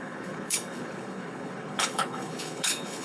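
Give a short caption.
A metal spoon clinking and scraping against a ceramic plate and abalone shells as cooked abalone is prised out.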